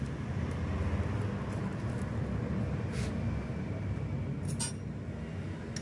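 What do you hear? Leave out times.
Light metallic clicks and taps from a hex key, screws and a servo motor being fitted against an aluminium CNC frame.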